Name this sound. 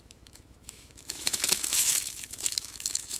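foil wrapper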